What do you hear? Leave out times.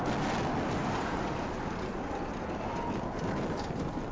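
Rumble and crackle of the 33 Raptor engines on SpaceX's Super Heavy booster as Starship climbs after liftoff.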